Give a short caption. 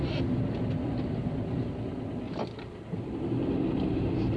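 Cabin noise of a small car being driven: a steady low rumble of engine and road noise heard from inside.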